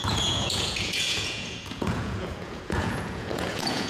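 Basketball bouncing on a hardwood gym floor in irregular dribbles, with sneakers squeaking on the floor. The loudest thud comes about two and a half seconds in.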